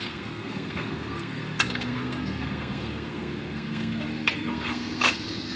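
A few sharp metal clicks and clinks of hand tools and parts being handled on a dirt bike's engine, two louder ones near the end, over a steady low background hum.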